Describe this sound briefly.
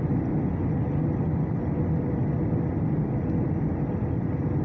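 Steady cabin noise of an Airbus A319 in flight, heard by the wing: the turbofan engines and rushing air make an even low rumble with a faint steady hum on top, during the approach.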